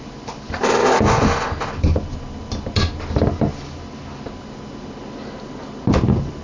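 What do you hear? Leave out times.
A glass bourbon bottle and a small stemmed glass being handled on a desk.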